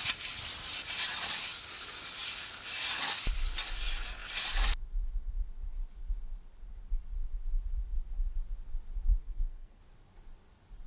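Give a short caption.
Tall dry grass being cut by hand with a swung blade.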